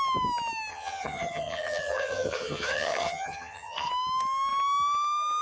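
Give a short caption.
Police siren wailing.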